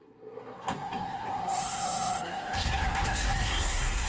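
A motor-like whine fades in and rises to a steady held pitch, with a couple of sharp clicks about a second in and a low rumble joining about three seconds in.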